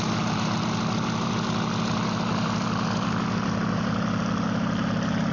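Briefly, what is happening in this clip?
PZL-104 Wilga tow plane's propeller engine running steadily at close range.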